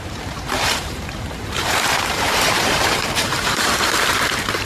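Rustling and crunching of dry leaves and twigs under a hiker's feet, with a couple of sharp cracks about four seconds in.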